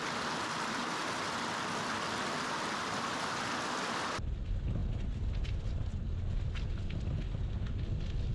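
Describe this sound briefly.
Heavy wind rumble on the microphone of a bicycle riding along a dirt trail.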